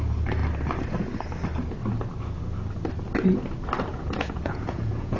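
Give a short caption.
A sheet of origami paper rustling and crinkling as it is handled and worked onto a crease line, with irregular small crackles and clicks from the creasing.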